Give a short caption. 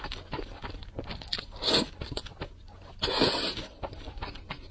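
Close-up mouth sounds of noodle eating: wet chewing and small mouth clicks throughout, with about six loud slurps of saucy noodles.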